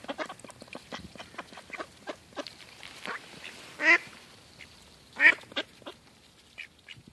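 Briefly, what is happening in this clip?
Mallards quacking: a run of short quacks.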